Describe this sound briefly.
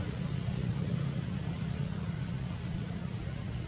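Steady low hum of a running engine, with a constant hiss over it.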